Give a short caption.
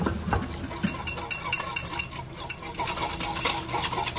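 Stainless steel wire whisk beating a thin flour-and-water slurry in a ceramic bowl: rapid, continuous clicking and scraping of the wires against the bowl.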